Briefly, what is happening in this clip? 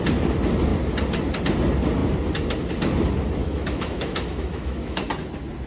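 New York City subway J train running past on the elevated steel track: a heavy low rumble with repeated clicks of the wheels over rail joints.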